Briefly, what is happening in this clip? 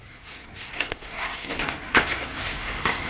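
Electrical wires rustling and scraping in irregular bursts as a bundle of them is pulled and bunched by hand at a ceiling fan point, with small clicks in between.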